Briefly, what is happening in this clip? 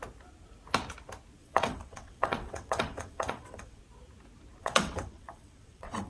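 Sharp clicks and taps of a high-heeled patent pump pressing and stepping on a small plastic bottle and tubes on a hard plank floor, in two uneven runs of about a dozen clicks.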